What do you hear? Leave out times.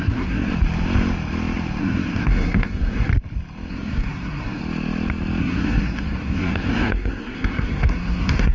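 2010 Yamaha YZ250F dirt bike's single-cylinder four-stroke engine being ridden hard, revving up and down through the gears.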